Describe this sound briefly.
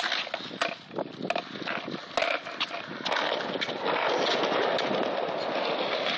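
Skateboard wheels rolling over paving stones.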